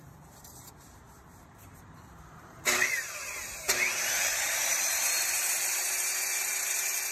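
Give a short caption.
Ryobi sliding miter saw.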